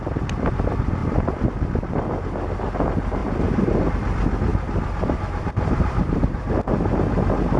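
Case 1070 tractor's six-cylinder diesel engine running steadily as the tractor drives along, heard from the driver's seat, with wind buffeting the microphone.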